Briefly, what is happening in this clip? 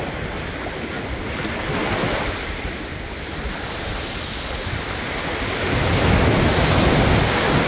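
Small sea waves breaking and washing up a sandy beach.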